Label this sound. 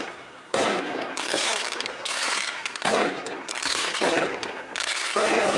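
fireworks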